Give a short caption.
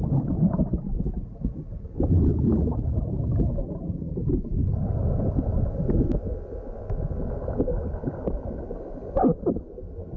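Underwater audio: a diver breathing through an air-hose-fed regulator, with muffled rumbling and gurgling of exhaled bubbles and a few sharp clicks.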